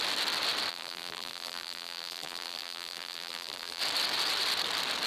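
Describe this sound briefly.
Steady rush of wind and road noise from a moving motorcycle, with wind buffeting the microphone.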